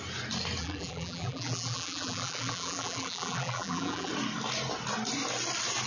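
Besan-battered chicken pakoras deep-frying in hot ghee in a steel karahi: a steady bubbling sizzle that grows louder about one and a half seconds in, as more pieces go into the oil.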